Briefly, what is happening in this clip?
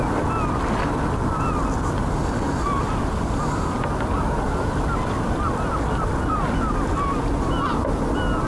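A large flock of geese honking, many calls overlapping.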